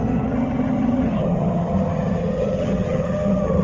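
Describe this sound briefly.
Eachine Wizard X220 FPV quadcopter's brushless motors whining: a steady buzzing tone whose pitch wavers up and down slightly with the throttle.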